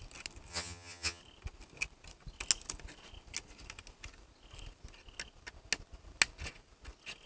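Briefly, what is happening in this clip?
Irregular light clicks and taps of hand work, some a few in quick succession and others spaced out.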